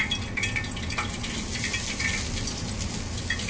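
Ponzu poured from a squeeze bottle onto deep-fried flounder still hot from the oil, sizzling with small crackles as the sauce hits the crust.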